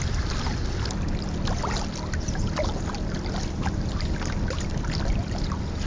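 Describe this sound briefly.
Kayak moving across a lake: water lapping and trickling along the hull over a steady low rumble, with scattered small knocks and clicks.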